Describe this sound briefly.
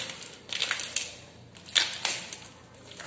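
Irregular rustling, crinkling and light clattering of seized mobile phones, chargers, cables and plastic wrapping being handled, with sharp clicks here and there.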